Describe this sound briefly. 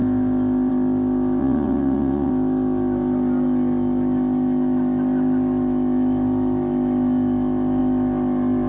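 Honda Talon's parallel-twin engine running under load while the side-by-side wades through deep lake water.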